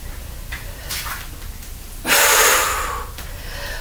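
A woman breathing hard with exertion while holding a plank. Fainter breaths come about a second in, then one loud, rushing breath a little after two seconds in that lasts under a second.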